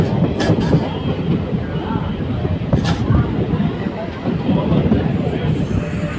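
Passenger train running along the track, heard from an open window of the coach: a loud, steady rumble of wheels on the rails, with a few sharp clicks.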